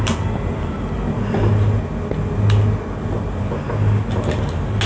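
Screwdriver and plastic push-button contact block being handled while a wire is fitted to its terminal: a few sharp clicks, the loudest near the end, over a low hum that swells and fades about once a second.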